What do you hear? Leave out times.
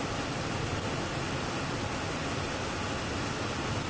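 Heavy rain pouring down steadily, a dense hiss.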